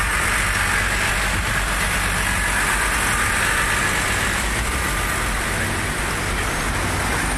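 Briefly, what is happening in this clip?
Diesel engines of a convoy of large farm tractors running in slow street traffic: a steady, heavy low drone.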